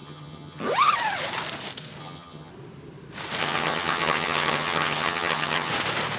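A nylon dome tent's door zipped shut in one quick pull about half a second in, its pitch rising then falling. From about three seconds in, a steady rustling of the tent fabric follows as people move inside.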